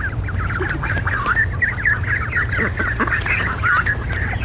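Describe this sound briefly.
Mallard ducklings peeping continuously in a dense chatter.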